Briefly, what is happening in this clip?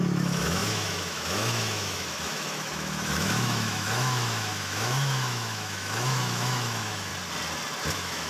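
Carbureted car engine with a freshly cleaned carburetor, running and revved by hand at the throttle linkage in a series of short blips.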